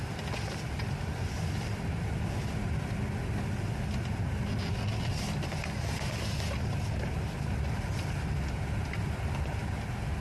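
Low, steady rumble of a Mercedes-Benz S-Class sedan driving slowly, heard from inside the cabin.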